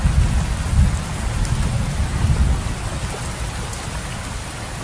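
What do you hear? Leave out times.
Steady rain with a continuous hiss, under rolling thunder.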